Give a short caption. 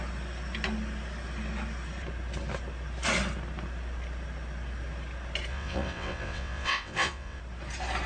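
Cooking sounds at a gas stove: scattered clinks and taps of a ladle and chopsticks against a saucepan of boiling broth as eggs are stirred in, over a steady low hum. One sharp knock stands out late on.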